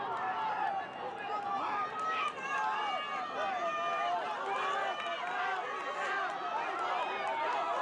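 Crowd chatter at an outdoor track: many overlapping voices talking at once, with no single voice standing out.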